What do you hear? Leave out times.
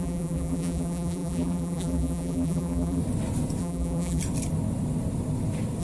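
Food frying in hot oil in a pan, a soft sizzle, with metal kitchen tongs clicking a few times as pieces are turned, over a steady low hum.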